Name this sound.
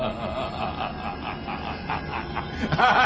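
laughter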